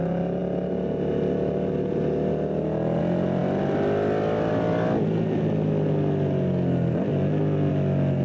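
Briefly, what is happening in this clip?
Yamaha MT-07's parallel-twin engine heard from the bike while riding, through an aftermarket Mivv GP carbon exhaust, its pitch repeatedly rising under throttle and falling as the throttle closes, over and over through a series of bends.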